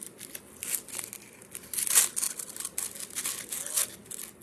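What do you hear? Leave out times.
Plastic snack packaging crinkling and tearing as it is handled and opened.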